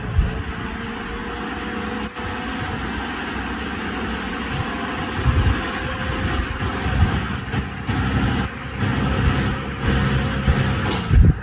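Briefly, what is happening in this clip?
Electric desk fan running: the rush of air from the spinning blades.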